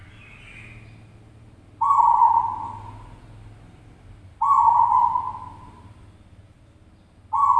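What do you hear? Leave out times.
Zebra dove (perkutut) cooing.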